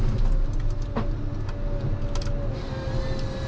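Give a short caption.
Ponsse Scorpion King harvester running, heard from inside the cab: a steady engine drone with a steady higher whine over it. Frequent sharp knocks and cracks come as the H7 harvester head grips, feeds and delimbs a felled tree stem.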